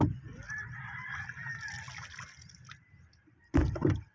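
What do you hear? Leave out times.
Shallow seawater sloshing and lapping around a wooden outrigger canoe and the legs of a man wading beside it. A few sudden loud thumps cut in.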